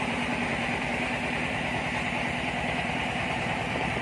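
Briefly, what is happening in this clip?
Engine of a wooden fishing boat running steadily, a continuous drone with a fast, even low beat.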